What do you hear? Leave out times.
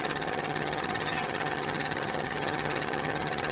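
Corded Ryobi jigsaw cutting through MDF, running at a steady, even speed.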